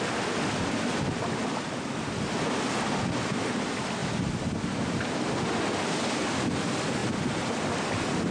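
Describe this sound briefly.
Sea breaking white and rushing along the hull of a sailing ship driving through heavy seas, with strong wind buffeting the microphone. A steady rush of water and wind that swells and eases as the waves pass.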